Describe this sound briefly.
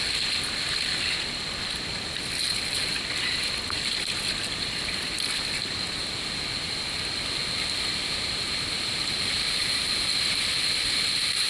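River rapids rushing and sloshing around a whitewater kayak close to the camera, a steady hiss of moving water.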